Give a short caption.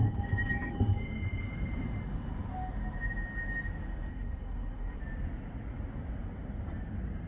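CAF Urbos tram running on rails with a steady low rumble.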